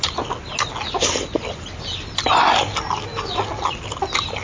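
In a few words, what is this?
chicken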